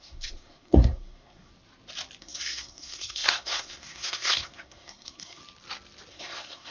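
A metal loaf tin set down on a wooden table with a single thud about half a second in, then plastic cling film crinkling and rustling as it is pulled off the tin.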